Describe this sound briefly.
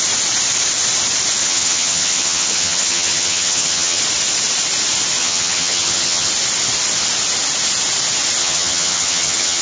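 Waterfall cascading down a rock face.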